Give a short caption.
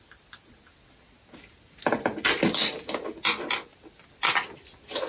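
Handling noise from unplugging the wiring connectors of a cordless drill's trigger switch from its controller board with a pick.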